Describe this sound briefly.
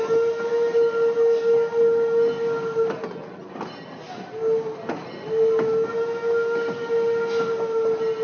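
Baldwin steam locomotive's whistle, one steady tone, blowing the grade-crossing signal of long, long, short, long, while the passenger cars roll by with clicking wheels over the rail joints. Later the whistle gives two more long blasts.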